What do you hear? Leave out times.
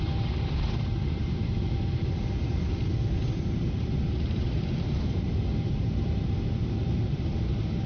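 Cabin noise of a Boeing 777-300ER at takeoff power, heard beside its GE90-115B engine: a loud steady rumble with a steady whine held through liftoff and the initial climb.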